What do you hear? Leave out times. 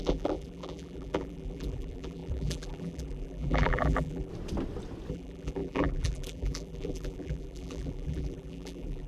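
Wind buffeting the microphone and water lapping against the hull of a small boat at sea, with scattered light knocks.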